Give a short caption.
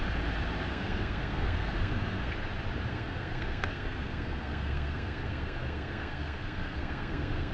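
Heavy storm rain and wind as a steady hiss.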